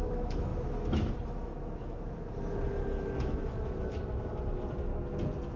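Ikarus 412GT trolleybus standing, its equipment running with a steady hum, and a higher whine that joins about halfway through. Several sharp clicks and knocks come over it, the loudest about a second in.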